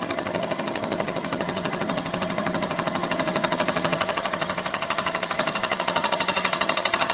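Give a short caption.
Several sharp knocks and clicks as a face mill is fitted to a milling machine's spindle.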